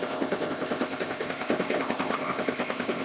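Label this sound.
dent repair tapping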